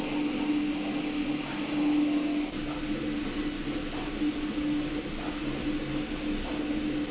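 Kingroon KLP1 CoreXY 3D printer printing at high speed: its stepper motors whine with a wavering pitch as the print head moves rapidly, over a steady hiss of cooling fans.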